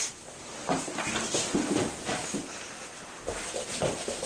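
Scattered light knocks and scuffs at irregular spacing: footsteps and movement in a small room, with rustle from a handheld camera being carried along.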